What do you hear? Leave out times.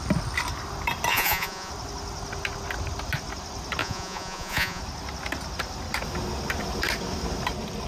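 Scattered clinks and knocks, like camp dishes and utensils being handled.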